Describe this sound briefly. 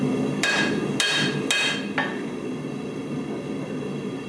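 Hand hammer striking a red-hot steel cleaver blade on an anvil, each blow ringing.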